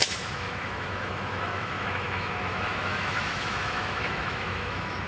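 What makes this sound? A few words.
track work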